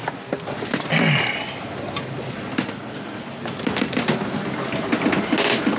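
Scattered clicks and knocks as cupboard and fridge doors and an aluminium soda can are handled in a sailboat's galley, with a brief rattle near the end, over a steady rush of noise.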